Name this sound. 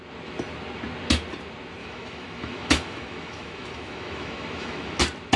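kitchen knife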